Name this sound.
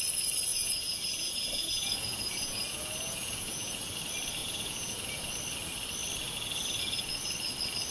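insects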